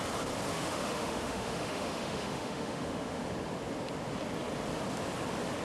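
Ocean surf breaking and washing onto a sandy beach, a steady rush with no let-up.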